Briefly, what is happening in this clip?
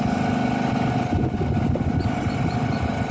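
An engine running steadily at idle, a continuous low drone.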